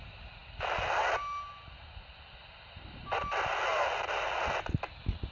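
Baofeng UV-5R handheld radio's speaker giving three bursts of FM static hiss as transmissions key up and drop on the 2-metre repeater. Short single-pitch beeps fall between the bursts, and a few low knocks come near the end.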